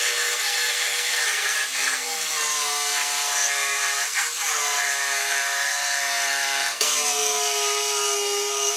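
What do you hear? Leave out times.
Makita jigsaw cutting a curve through a pine board.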